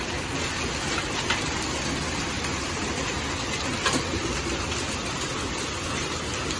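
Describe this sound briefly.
Hailstorm with heavy rain falling steadily on paving and a garden, a constant hiss broken by scattered sharp clicks of hailstones striking.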